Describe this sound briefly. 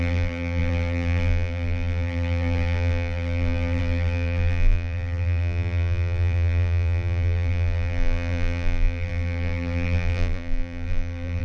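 Suzuki GSX-R1000R's inline-four engine running through an aftermarket exhaust while riding on the road.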